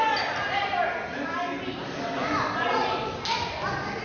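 Players and spectators calling out in an echoing gymnasium, with a single sharp smack of a volleyball being hit about three and a half seconds in.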